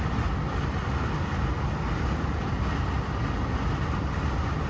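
Steady road noise inside a moving car's cabin at highway speed: a low rumble of tyres and engine with a hiss of wind.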